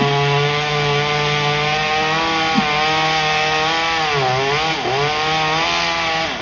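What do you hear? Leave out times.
Chainsaw cutting cedar elm wood, its engine speed rising and falling again and again as it bites in and eases off.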